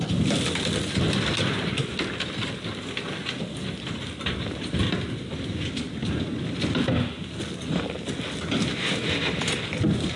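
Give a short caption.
IBC tote, a plastic tank in a steel cage, being tipped over and rolled upright on the ground by hand: repeated knocks and rattles of the cage and tank.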